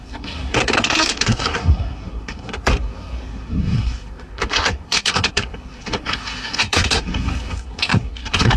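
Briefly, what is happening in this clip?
Irregular clicks, knocks and rustling of things being handled inside a car's cabin.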